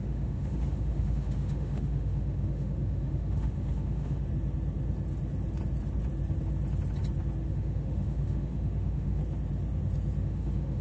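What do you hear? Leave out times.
A truck being driven along the highway, heard from inside the cab. The engine runs at a steady speed under a constant low road rumble, with no change in pace.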